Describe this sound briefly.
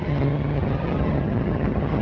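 Motorcycle at speed on a track straight: heavy wind rush over the bike-mounted camera.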